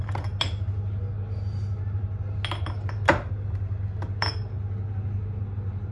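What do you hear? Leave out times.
Light kitchen clinks of glass and hard tableware: about five short, sharp knocks.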